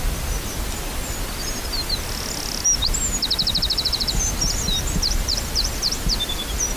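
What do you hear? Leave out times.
A small songbird singing high, quick phrases.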